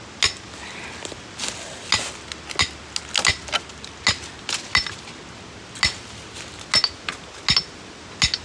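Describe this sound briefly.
Hammer blows driving a dog-proof raccoon trap's stake into the ground.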